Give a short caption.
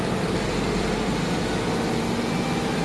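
Inside a 1994 TMC RTS transit bus: its Detroit Diesel Series 50 engine and Allison VR-731 transmission run steadily with a whine.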